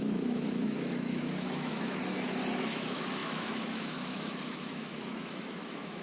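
Road traffic: a vehicle engine hum that slowly fades, with a rushing noise that swells in the middle as traffic passes.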